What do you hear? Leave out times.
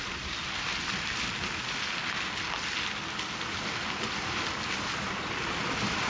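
Heavy lorry rolling through muddy, water-filled potholes: a rushing, crackling noise of tyres in mud and water that grows louder as the lorry comes closer, with a few short clicks and knocks.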